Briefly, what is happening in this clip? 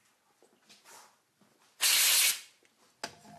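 Hands handling motorcycle gearbox gears and parts on a workbench: several short knocks and clicks of parts being picked up and set down.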